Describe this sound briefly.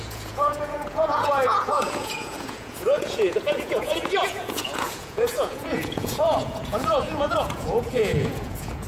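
Tennis balls struck by rackets and bouncing on a hard court during a feeding drill, short sharp hits scattered through, under near-continuous shouted calls from the coach and players.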